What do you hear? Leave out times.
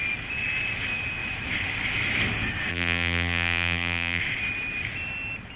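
Paragliding variometer beeping, its tone stepping up and down in pitch as it signals the climb rate in lift. Under it, steady wind rushes over the microphone and swells at times.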